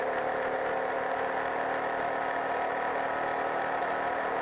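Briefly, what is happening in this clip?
Open-wheel race car engine heard from an onboard camera, running hard around a circuit.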